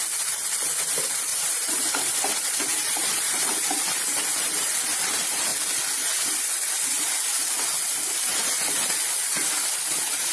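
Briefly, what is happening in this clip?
Boiled chana dal sizzling in hot coconut-oil tempering in a nonstick kadai as it is stirred: a steady hiss as the leftover cooking water boils off.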